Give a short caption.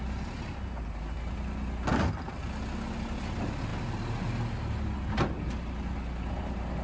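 Natural-gas Mack LE garbage truck running steadily while its McNeilus automated side-loader arm works the carts, with repeated sharp clanks and knocks from the arm and the plastic carts.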